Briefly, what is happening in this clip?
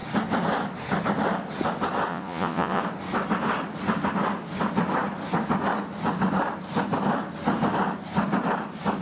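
DR class 50 steam locomotive 50 3648 working hard under load, its exhaust beats coming in a fast regular chuff with an uneven, limping rhythm caused by a damaged valve.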